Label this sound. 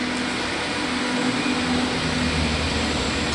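mechanical hum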